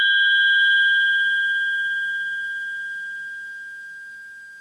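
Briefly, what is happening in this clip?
The ringing tail of a single struck bell-like chime.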